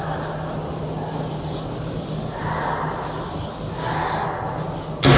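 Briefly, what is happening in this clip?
A chalkboard being wiped with a felt duster: a few soft rubbing swishes.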